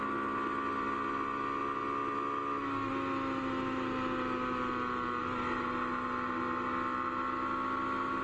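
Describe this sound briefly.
Motorcycle engine running at steady highway cruising speed, heard from on the bike, its pitch dipping and rising slightly a few times.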